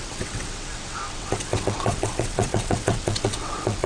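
A paintbrush tapping against the painting in a quick run of light knocks, about six a second, starting about one and a half seconds in. It is dabbing paint on to build foliage texture in the trees.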